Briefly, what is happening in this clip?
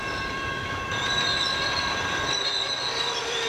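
Freight train of covered hopper cars rolling past, the wheels rumbling and clattering over the rail, with a steady high-pitched wheel squeal.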